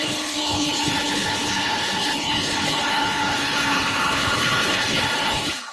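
Oscillating multi-tool cutting into MDF, running at a steady buzzing pitch with the rasp of the blade in the board. It is switched off about five and a half seconds in, and the pitch falls as the motor winds down.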